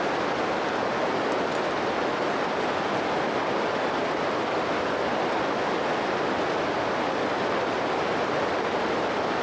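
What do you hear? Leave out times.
Steady rush of flowing river water, an even noise at a constant level with no distinct knocks or scrapes.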